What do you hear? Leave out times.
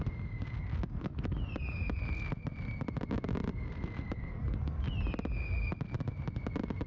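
Fireworks display: a dense run of bangs and crackling from bursting aerial shells.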